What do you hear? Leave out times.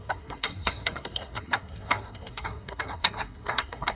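Tow bar of a license-plate bracket being turned by hand into the threaded tow-hook socket of a Mercedes front bumper.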